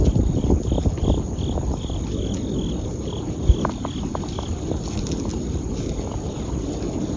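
An insect chirping: a short high chirp repeated evenly about three times a second, stopping a little past halfway. Under it are low rustling and handling noise, with one sharp click near the middle.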